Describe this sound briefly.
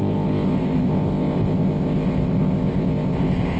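Racing go-kart's engine heard from onboard, running continuously with its pitch rising and falling as it accelerates and eases through the corners.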